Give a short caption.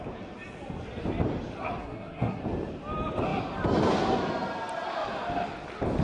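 Several thuds of wrestlers' bodies hitting a wrestling ring's mat during grappling and pin attempts, with voices in the background.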